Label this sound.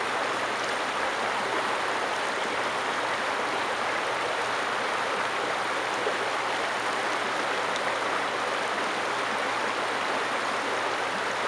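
stream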